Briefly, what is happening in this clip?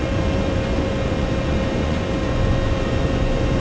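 Ship's deck machinery humming steadily, several constant whining tones over a rumbling noise.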